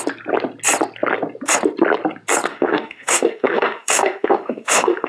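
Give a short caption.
A mouthful of breakfast burrito being chewed with the mouth open: continuous wet chewing and squishing.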